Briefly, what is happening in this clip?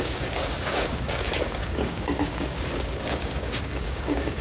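Metal tongs turning foil-wrapped fish packets on a charcoal grill tray. Scattered soft clicks and crinkles of foil and tongs, at an irregular pace.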